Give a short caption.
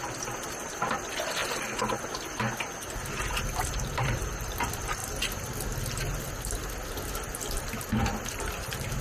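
Water running from an outdoor tap and splashing into plastic basins, with many short knocks and rattles of plastic bowls and a plastic colander being handled.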